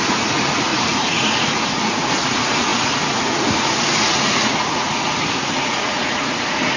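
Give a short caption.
Steady hissing background noise with no change in pitch.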